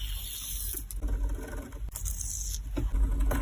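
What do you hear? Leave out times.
Washi tape being peeled, pressed down and trimmed with a pen-style craft knife on card: a string of short scrapes, rips and clicks with brief pauses between them.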